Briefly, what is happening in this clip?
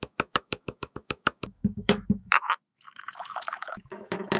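Small rubbery animal-shaped toys clacking one after another into a stone mortar.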